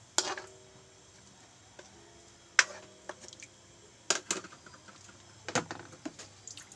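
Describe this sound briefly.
A metal cooking utensil clinking against a pan of frying or simmering food, about fifteen sharp knocks spread irregularly, over a faint liquid bubbling.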